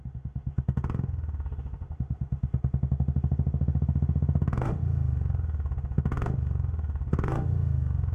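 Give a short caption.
Royal Enfield Classic 350 BS6's single-cylinder engine running through an aftermarket double-barrel MS Racer exhaust, revved up and down with several sharp cracks along the way.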